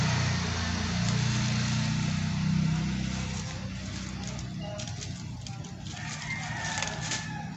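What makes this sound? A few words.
plastic bag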